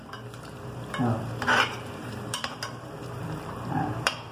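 Ground-beef meatballs sizzling in a small pan while a spoon stirs and moves them, with a few sharp knocks of the spoon against the pan.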